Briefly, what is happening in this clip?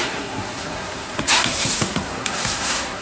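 Wooden rolling pin rolling out pizza dough on a stainless-steel counter, with scattered knocks and clatters of the pin against the steel, in small clusters, over steady background noise.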